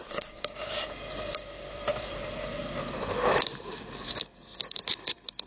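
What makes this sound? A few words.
handling noise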